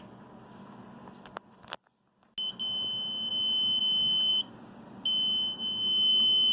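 A Prime DL369 multimeter's continuity beeper sounding a steady high beep while its probes touch the black and red leads of a water pump motor's winding, which reads only a few ohms. A sharp click comes just before it, and the beep breaks off for about half a second midway, then sounds again.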